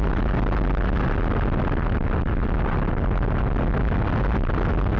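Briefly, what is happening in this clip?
Strong wind blasting over the microphone of the onboard camera on a flying AXN Floater Jet RC plane: a loud, distorted, steady rumble that overloads the recording.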